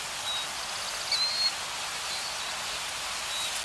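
Steady rush of flowing river water with a few short, high bird chirps over it, the clearest about one and a half seconds in.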